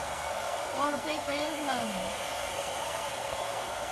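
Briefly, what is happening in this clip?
Handheld hair dryer blowing steadily, melting a row of crayons.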